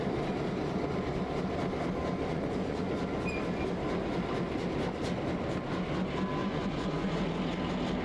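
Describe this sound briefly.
A slow diesel-hauled train of a passenger coach and locomotives, including an EMD F3A, rolling past close by, its wheels rumbling on the rails.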